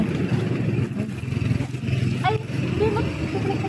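Brief, indistinct voices over a steady background hum of street traffic.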